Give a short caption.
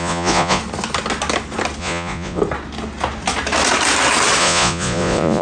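Dry pasta poured from its packet rattling into clear plastic canisters and a glass jar, in several bursts, with plastic packaging crinkling and short clicks and knocks of plastic lids and containers being handled on the countertop.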